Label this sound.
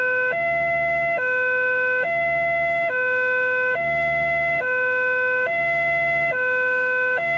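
crossing siren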